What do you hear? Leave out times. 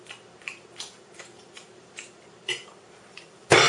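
A fork clicking lightly against a plate during eating, a few faint scattered clinks.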